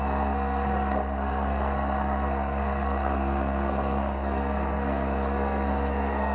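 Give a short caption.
Hidea 3 hp single-cylinder outboard motor running steadily under way at a constant speed, its engine note holding one even pitch throughout.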